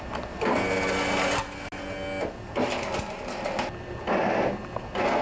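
Small electric chute-adjuster motor on a tracked Honda snowblower, whirring in several short runs of about a second each as it turns the discharge chute, stopping and starting between runs.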